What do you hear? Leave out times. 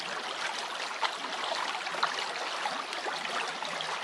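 Small creek running over a shallow riffle close by with a steady rush of water.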